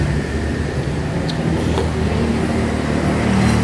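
Steady low rumble of street traffic and engines, with a couple of light clicks about halfway through.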